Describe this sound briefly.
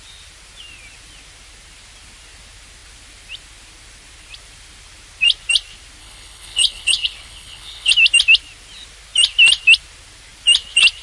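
Rain quail calling.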